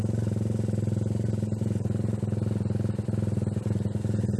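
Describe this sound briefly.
Tuned Yamaha LC135 V1 ('spec 62' build) single-cylinder four-stroke engine and exhaust running while the bike is ridden slowly.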